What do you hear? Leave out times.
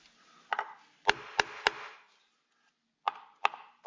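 Hammer tapping the timing cover of a BMW N62 V8 to drive it home against the engine block.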